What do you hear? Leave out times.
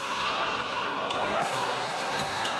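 Badminton doubles rally: the sharp clicks of rackets striking the shuttlecock, footfalls, and repeated short high squeaks of court shoes on the hall floor.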